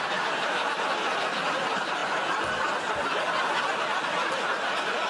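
Studio audience laughing, a continuous dense wash of laughter that holds at one level.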